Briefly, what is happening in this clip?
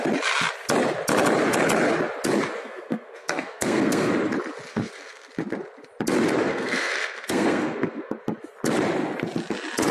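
Many fireworks going off at once: a continuous barrage of sharp bangs and crackles from aerial shells bursting, with hardly a pause.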